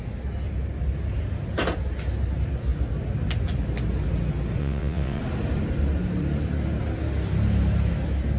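Steady low rumble, with a few sharp clicks; the loudest click comes about one and a half seconds in.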